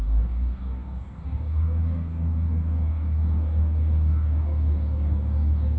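Excavator's engine running with a steady low drone, settling louder about one and a half seconds in and easing off just before the end.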